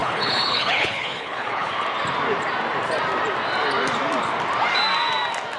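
Live volleyball sound in a large, echoing hall with many courts: balls being struck and bouncing among overlapping players' calls and crowd chatter. The sound fades out at the end.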